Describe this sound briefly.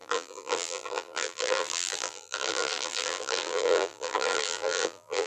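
Scissors snipping through a thin plastic drink bottle, cutting it into strips: runs of quick crackling snips with the plastic crinkling, broken by short pauses.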